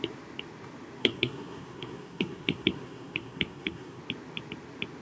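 Stylus tip tapping on an iPad's glass screen while handwriting: a faint, uneven run of small clicks, about four a second.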